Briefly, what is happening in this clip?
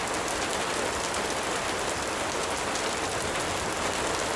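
Steady gentle rain, an even hiss with many scattered light ticks.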